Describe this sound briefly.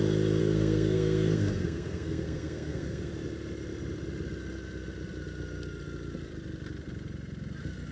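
Motorcycle engine heard through a microphone inside the rider's full-face helmet.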